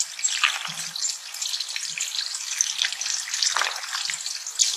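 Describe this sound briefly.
Water trickling over stones into a shallow bird pond, a steady light hiss broken by about eight sharp drips and small splashes, some from a Black-throated Green Warbler bathing in the shallows.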